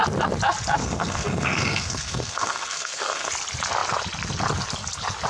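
Water trickling from a garden hose onto the stones of a rock-lined garden bed.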